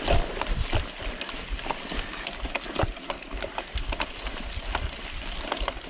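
Mountain bike ridden over a rough, stony track: irregular clatter and knocks from the bike and its tyres striking stones, over a steady rushing noise.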